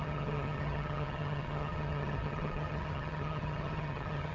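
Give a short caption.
Compact tractor's diesel engine running at a steady speed.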